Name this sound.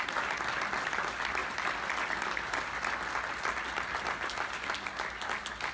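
applause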